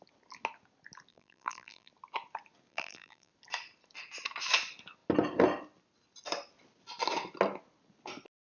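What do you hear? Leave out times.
Metal teaspoon clicking and scraping inside a glass mason jar of honey-covered lemon and ginger slices, in irregular bursts that grow busier and louder.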